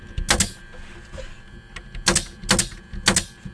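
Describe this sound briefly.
Pneumatic nailer firing nails through cedar ceiling boards into the framing overhead.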